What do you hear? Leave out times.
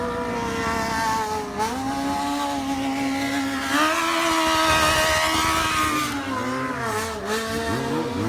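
Several sport motorcycle engines revving hard and held at high revs, their pitch wavering up and down.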